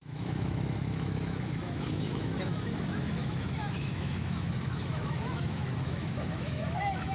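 Steady low rumble of nearby motor traffic, with people's voices talking faintly over it; it cuts off abruptly near the end.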